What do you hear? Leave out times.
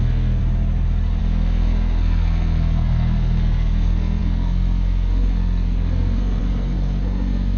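Toro Workman 3300-D's three-cylinder diesel engine running as the utility vehicle drives in circles on dirt.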